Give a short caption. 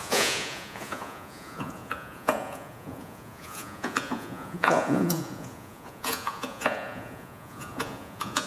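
Metal hand tools and loose engine parts clinking and knocking against each other and the bench: a string of sharp, irregular clinks, some ringing briefly.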